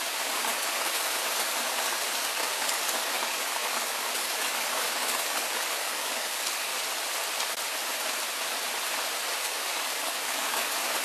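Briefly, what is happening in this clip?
Steady rain falling: an even hiss with scattered faint raindrop ticks, holding constant throughout.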